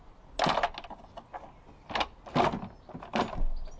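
Irregular sharp clacks and knocks of hand tools and hard engine parts as the last bolt holding a plastic rocker cover on a 2.0L Duratec engine is undone: about five separate clacks, the loudest near the end.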